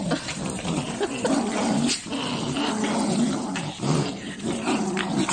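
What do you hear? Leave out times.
Two Pomeranians growling continuously as they pull against each other on a cloth held in their teeth in a tug-of-war.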